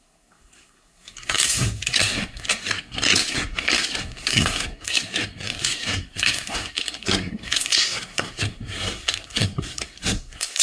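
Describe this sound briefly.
Fingers repeatedly poking and squeezing a thick, holey slime, making a dense run of sticky clicks and pops.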